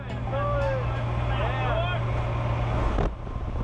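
Skydiving jump plane's engine drone heard inside the cabin, with voices calling out over it during the first two seconds. The drone dips briefly about three seconds in, then carries on.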